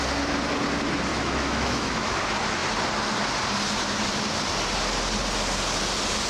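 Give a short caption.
Dense road traffic.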